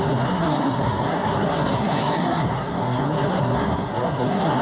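Steady background noise with no distinct events: an even, unbroken mechanical-sounding rumble.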